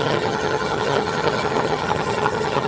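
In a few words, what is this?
engine starter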